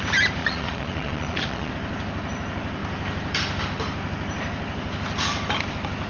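A steady, low mechanical drone with a fast, even pulse, typical of a motor running nearby. A few short clicks stand out over it.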